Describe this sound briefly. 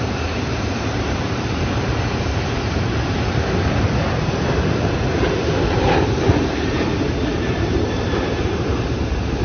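Jet airliner engines running, a steady noise that grows slightly louder over the stretch.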